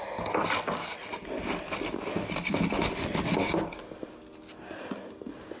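Close-up crunching and chewing of a mouthful of Takis rolled tortilla chips, with irregular crisp crackles that are busiest for the first four seconds and then quieter.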